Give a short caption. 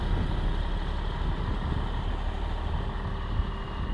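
Wind rushing over the microphone on the move, mixed with the steady running of a semi-truck tractor's diesel engine just ahead.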